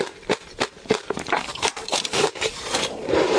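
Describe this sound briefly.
Close-miked chewing of crunchy ice dusted with matcha powder: a dense, continuous crackle of many small crunches.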